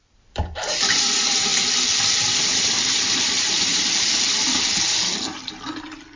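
A sink faucet is turned on with a click and water runs steadily into the basin for about four and a half seconds, then is shut off, leaving a few drips.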